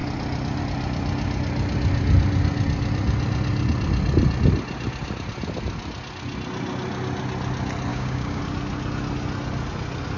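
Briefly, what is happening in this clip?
1995 Subaru Sambar truck's small 660 cc four-cylinder engine idling steadily.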